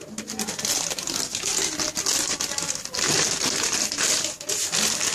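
Clear plastic wrapping crinkling as a handheld wireless microphone still in its bag is handled. The crinkling is irregular and continuous.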